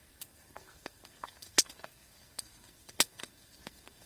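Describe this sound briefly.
Open spruce-wood fire crackling, with irregular sharp pops, a handful of them much louder than the rest, over a faint steady hiss.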